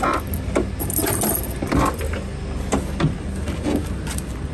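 Light, irregular clicks and metallic jingling, like keys or small hard objects being handled, over a steady low hum.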